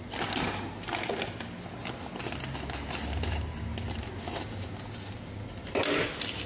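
Plastic bag of sour cassava starch crinkling as it is handled and snipped open with scissors, with a series of small crackles and clicks. About six seconds in comes a louder clatter as the scissors are set down on the stainless-steel counter.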